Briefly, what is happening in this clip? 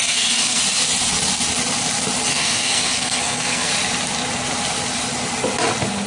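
Thin crepe batter sizzling in a hot crepe pan.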